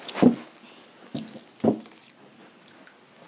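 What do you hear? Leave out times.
Handling noise from a handheld camera being carried and set down: close fabric rustles and scrapes against the microphone.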